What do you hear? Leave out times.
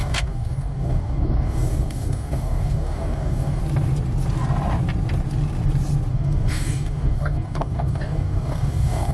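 Steady low rumble of a car's engine and tyres heard from inside the cabin while it is being driven.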